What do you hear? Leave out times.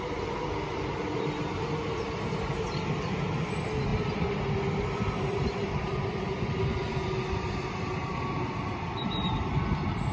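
RER C double-deck electric commuter train running past on the line below and moving away: a steady rumble of wheels on the rails with a faint humming tone.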